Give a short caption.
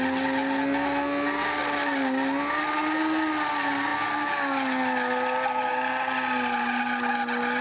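Stunt motorcycle engine held at steady revs, dipping and rising a little as the rider balances the bike through wheelies and tricks.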